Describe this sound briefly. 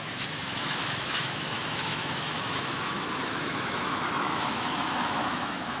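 Road traffic going by.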